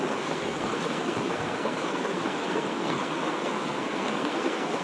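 Steady rush of a flowing stream, an even wash of water noise with no breaks.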